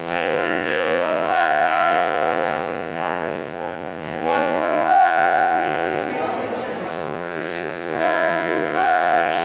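Several people talking indistinctly in a large, echoing hall, the voices rising louder three times.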